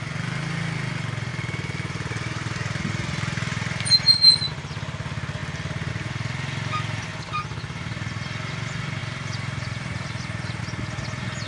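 Motorcycle engine running steadily at low revs. About three and a half seconds in, two short, loud, high-pitched chirps sound over it.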